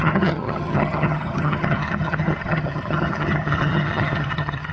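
Water sloshing with chunks of broken ice knocking and scraping around a diver moving through it at the surface, heard from right at the waterline.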